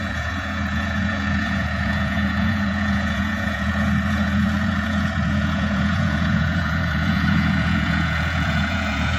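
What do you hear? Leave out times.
Sonalika DI-50 RX tractor's diesel engine running steadily under load while tilling a field, growing louder as the tractor comes closer.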